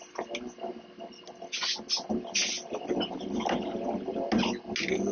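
Several short hisses of an aerosol lubricant spray, applied through its straw onto a car's rear wheel hub spindle. Small metallic clicks follow as the bearing parts are handled, and a sharp knock comes about four seconds in.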